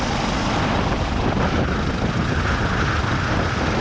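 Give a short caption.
Racing kart engine running hard under throttle, heard from on board with wind rushing over the microphone, easing off briefly a few times for corners.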